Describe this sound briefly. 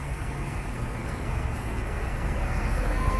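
Street traffic: cars and motorcycles passing on a town street, with several vehicles going by in turn.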